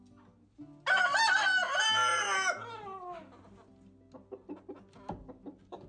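Silver Laced Wyandotte rooster crowing once, a loud cock-a-doodle-doo of about two seconds that slides down in pitch at its end, starting a little over half a second in. Short soft clucks follow.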